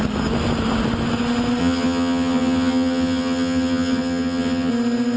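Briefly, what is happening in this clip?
Motor and propeller of an RC model aircraft running steadily, heard from its onboard camera, a constant humming drone.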